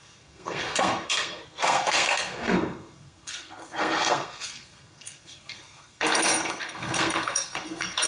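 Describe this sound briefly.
Saw chain and guide bar being fitted by hand onto a Husqvarna 450 chainsaw, the engine not running: irregular metallic clinks and rattles of the chain and knocks of parts on the wooden bench.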